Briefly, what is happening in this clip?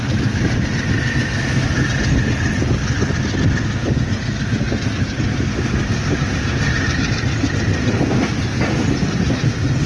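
Passenger train running along the track, heard from on board: a steady rumble of the coaches with wheels clattering rhythmically over the rail joints.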